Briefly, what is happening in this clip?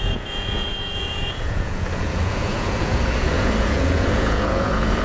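Hero Xtreme 160R motorcycle engines running and revving, their pitch rising and falling, with wind rumbling on a helmet-mounted camera.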